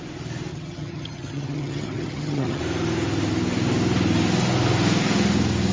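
A motor vehicle's engine running, low and growing steadily louder as it comes nearer.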